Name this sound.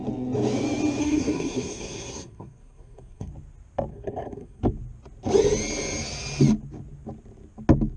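power drill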